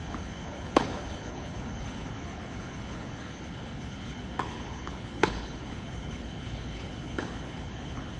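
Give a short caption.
Tennis rally on a hard court.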